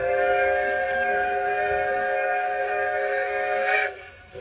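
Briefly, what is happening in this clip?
Steam locomotive No. 2's chime whistle, several notes at once, blowing the grade-crossing signal.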